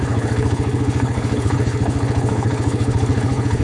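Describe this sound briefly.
Four-wheeler engine running at a steady, unchanging pitch.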